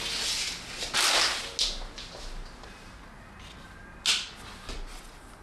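Handling sounds at a desk: a short sliding swish about half a second in, then a sharp click a little past the middle, and light clicks near the end as a Thunderbolt cable's plug is fitted into a port on the back of an Apple Studio Display.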